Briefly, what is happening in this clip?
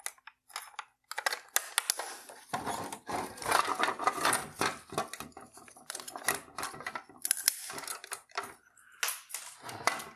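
Hard plastic parts of a Tesla Model 3 LED tail light being handled and pulled apart: scattered clicks, taps and scrapes.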